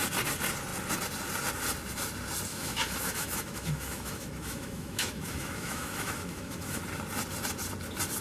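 Paper towel dampened with alcohol rubbing and rustling against the steel of a small H&R Model 732 revolver as it is wiped down, with one sharp click about four and a half seconds in.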